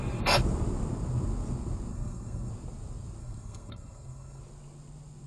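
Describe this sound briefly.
Police radio scanner.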